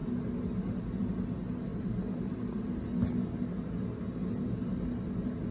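Steady low background hum of room noise, with a soft tap a little past the middle.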